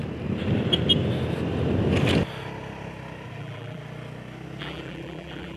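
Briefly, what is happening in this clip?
Honda Beat Street scooter running along the road, its engine and road noise heard from the rider's seat.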